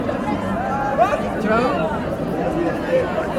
Centre, Ottignies-Louvain-la-Neuve, Belgique - A film called tomorrow
The 750 students of St-Jean Baptist college in Wavre went to see a film called "tomorrow", for a sustainable development. On the main place of this city, they make an "holaa" dedicate to the planet.
18 March 2016, 12:10